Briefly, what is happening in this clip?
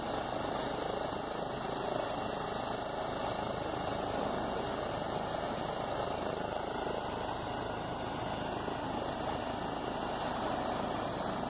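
Eurocopter EC135 air ambulance helicopter running on the ground with its main rotor turning: a loud, steady rotor rush with a high turbine whine over it.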